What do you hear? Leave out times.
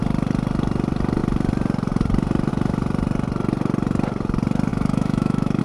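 Small step-through motorcycle's engine running under way, riding along a dirt farm track.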